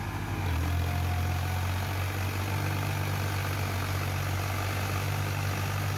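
Sonalika tractor's diesel engine running hard under load as its rear cage wheels spin in deep mud, trying to pull the stuck tractor free. The engine gets louder about half a second in and eases off near the end.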